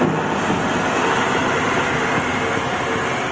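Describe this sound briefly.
Diesel track maintenance motor car running past over the rails, loudest early on and fading as it pulls away.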